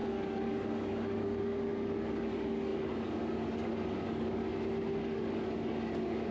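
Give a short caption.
Steady machinery sound: a whining tone that wavers slightly in pitch, over a low engine rumble that shifts a little now and then.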